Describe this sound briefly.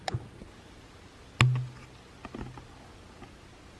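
Handling noise from a handheld compact camera being turned around: scattered light clicks and taps.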